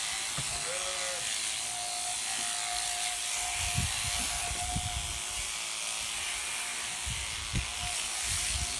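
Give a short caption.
Electric sheep shears running as a sheep is shorn, a steady whirring buzz from the handpiece, driven by a flexible shaft from an overhead hanging motor, with scattered low bumps of handling.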